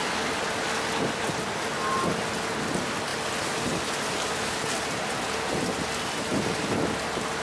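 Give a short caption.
Harbourside wind rushing over the microphone.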